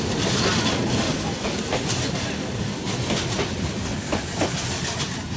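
An Indian Railways express train's LHB passenger coaches rolling past on departure: a steady, loud rumble of wheels on rail. In the second half, sharp wheel clicks come in pairs over the rail joints as the bogies pass.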